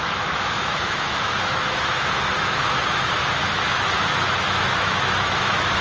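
Steady hiss of a heap of ammonium dichromate burning as it decomposes, growing slightly louder, over a faint low hum.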